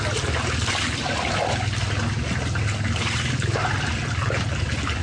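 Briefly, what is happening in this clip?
Water trickling.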